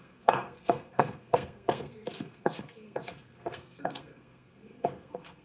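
A wide-bladed kitchen knife dicing shallot on an end-grain wooden cutting board: sharp knocks of the blade through the shallot onto the wood, about three a second, with a short pause about four seconds in before the chopping resumes.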